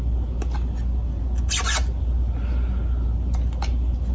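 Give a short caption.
Thin protective plastic film being peeled off a clear acrylic panel.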